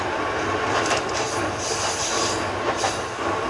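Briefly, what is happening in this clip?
A JR East E233/E231-series electric commuter train running, heard from inside the leading car: steady running noise with rail clicks.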